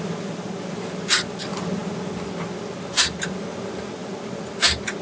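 Staple gun firing three times, about two seconds apart, driving staples into carpet; each shot is a sharp snap followed by a lighter click.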